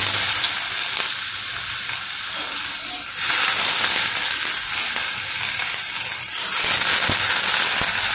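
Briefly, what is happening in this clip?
Sprouted, peeled bitter field beans (val) sizzling in hot oil with onion and green chutney in a steel kadhai.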